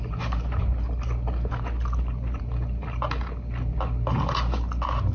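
Close-up chewing and eating noises, with plastic forks and spoons clicking and scraping in plastic takeout trays in irregular short ticks, over a steady low hum.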